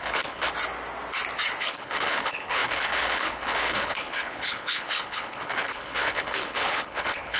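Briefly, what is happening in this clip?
A potato being peeled by hand, with the blade scraping off the skin in short, quick strokes that come in runs with brief pauses between them.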